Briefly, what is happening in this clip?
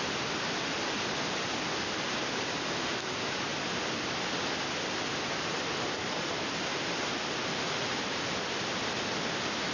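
Iguazu Falls: a massive waterfall's water pouring and crashing into the gorge, heard as a steady, even rushing noise that never lets up.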